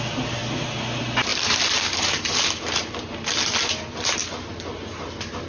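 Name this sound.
plastic packaging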